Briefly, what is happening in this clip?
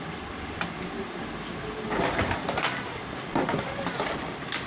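A pigeon or dove coos softly in the background.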